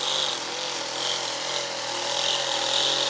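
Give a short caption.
Modified pulling tractor's engine running hard at high revs as it drags a weight-transfer sled, the pitch wavering as the load changes.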